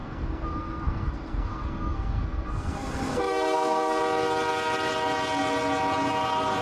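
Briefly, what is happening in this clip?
Canadian Pacific diesel locomotive leading a freight train, sounding its air horn.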